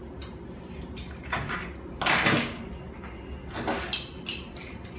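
Fishing lures with treble hooks, and metal pliers, handled and set down on a table: a series of short sharp clicks and clatters, with a longer rattle about two seconds in.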